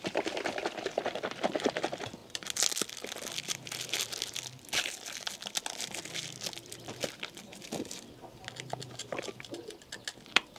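Plastic food wrappers crinkling in small, irregular crackles as they are handled.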